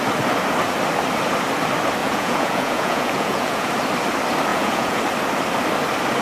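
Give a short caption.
Shallow mountain stream running over a pebble and stone bed: a steady, even sound of flowing water.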